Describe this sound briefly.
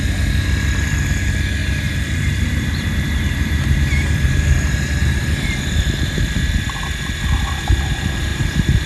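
Radio-controlled hydraulic excavator working: its pump motor runs steadily with a low, pulsing rumble under a constant high whine as the machine swings and digs.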